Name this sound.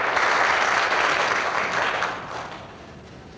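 applause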